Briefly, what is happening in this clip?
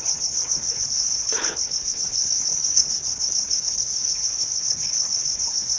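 A steady, high-pitched insect trill, rapidly and evenly pulsing, with a few faint clicks scattered through it.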